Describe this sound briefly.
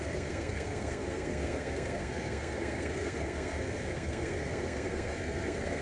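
Sand-and-water slurry gushing steadily from the outlet of a sand-pumping discharge pipe, with a low, steady engine-like hum underneath.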